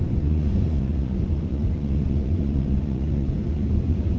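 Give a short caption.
Cabin noise of a Boeing 737-500 on final approach, heard from a seat over the wing: its CFM56-3 turbofan engines and the airflow make a steady low rumble.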